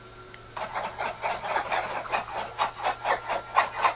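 A flock of chickens clucking: a dense, rapid chatter that starts about a second in and grows louder.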